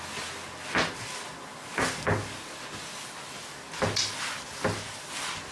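Wooden wardrobe doors being opened and shut: a series of about seven sharp knocks and clunks, several carrying a short low thud.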